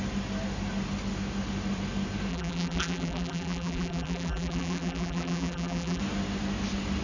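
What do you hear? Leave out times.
A steady, fan-like machine hum, with a few faint ticks scattered through it.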